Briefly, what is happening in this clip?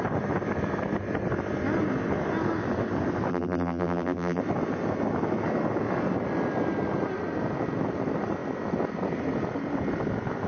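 Motor scooter being ridden at moderate road speed: a steady rush of wind over the microphone mixed with the engine running.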